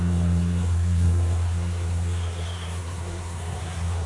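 A steady low hum over faint hiss, slightly louder in the first couple of seconds: quiet room tone.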